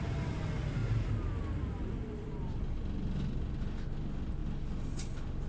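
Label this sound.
bus engine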